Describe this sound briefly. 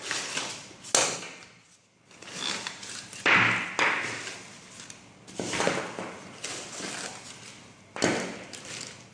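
Packing noise as security cameras are unpacked: plastic bags crinkling and foam and cardboard rubbing, with irregular rustles and several sharp knocks.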